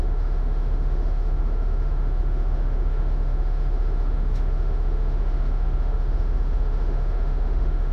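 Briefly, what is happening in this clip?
Double-decker bus engine idling while the bus stands still: a steady low drone heard from inside the bus.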